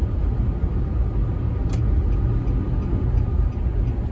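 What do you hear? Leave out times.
Steady low rumble of tyres and engine heard from inside a car cruising on a motorway.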